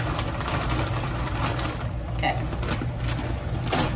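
Frozen mixed vegetables shaken from a plastic bag into a pan: a dense rattle of the pieces and crinkle of the bag for about two seconds, then two sharp clicks, the second and louder near the end. A steady low hum runs underneath.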